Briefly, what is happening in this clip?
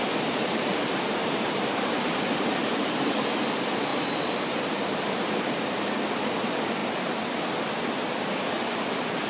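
Fast whitewater mountain river, the Landwasser, rushing steadily as an even hiss and rush of water.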